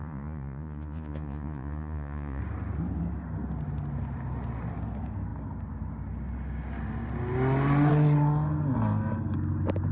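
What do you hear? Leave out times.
Sports cars pulling away one after another, including a red Ferrari V8, each engine revving up through the gears with rising pitch and breaking off at upshifts.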